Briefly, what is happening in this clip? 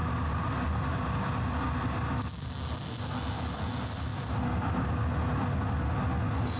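Electric welding arc hissing on a steel tube frame in three bursts.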